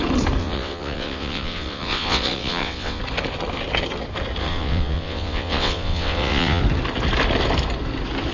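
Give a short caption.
Mountain bike rolling down a loose gravel trail: tyres crunching over stones, with repeated sharp clattering knocks from the bike over bumps and a steady low rumble.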